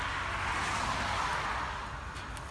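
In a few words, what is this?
traffic, diesel engine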